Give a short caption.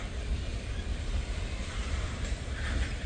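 Freight cars of a Norfolk Southern manifest train rolling past: a steady low rumble of wheels on rail with irregular clicks, and a few brief high-pitched wheel squeals.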